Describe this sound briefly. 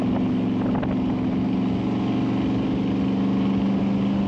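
Ford 427 FE side-oiler V8 on eight-stack Weber carburetors, driving.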